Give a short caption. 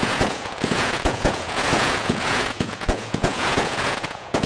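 Klasek 192-shot compound firework battery firing.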